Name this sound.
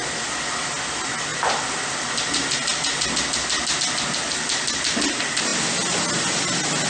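running water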